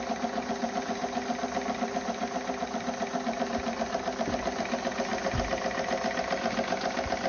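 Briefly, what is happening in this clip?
1952 Jensen 50 toy steam engine running steadily, its small cylinder and flywheel mechanism clattering in a fast, even beat.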